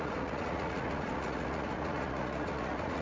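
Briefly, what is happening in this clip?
Train running along the track, a steady rumble of wheels on rails.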